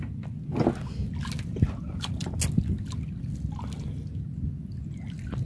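Water lapping and sloshing against the hull of a wooden outrigger fishing boat, with scattered small clicks and knocks over a low steady rumble.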